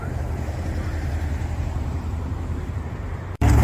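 Steady low rumble of wind on the microphone, with faint talking near the start. About three and a half seconds in, the sound cuts off for an instant and comes back noticeably louder.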